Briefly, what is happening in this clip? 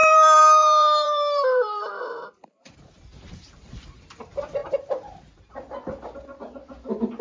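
Roosters crowing.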